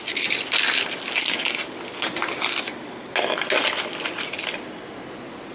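Tangle of wires and cables with plastic plugs dropped and pushed into a plastic bowl, rustling and clicking against its sides in a string of sharp clatters for about five seconds, then stopping.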